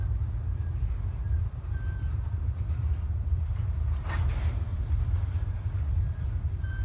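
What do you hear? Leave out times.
Double-stack intermodal freight train rolling past: a steady low rumble of wheels on rail.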